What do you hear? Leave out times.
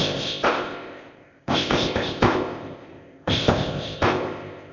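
Punches and kicks landing on foam training sticks.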